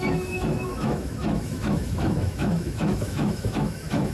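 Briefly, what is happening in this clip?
Peckett 0-4-0 steam locomotive working along the line.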